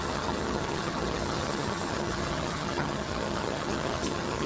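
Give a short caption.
Steady din of a commercial rack-conveyor dishwasher running, its pumps and sprays making a constant rumbling wash with a hum, and a few short clatters of metal pans and racks scattered through.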